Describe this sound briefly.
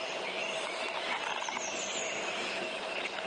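Steady rushing noise of passing vehicles, with a faint held tone in it.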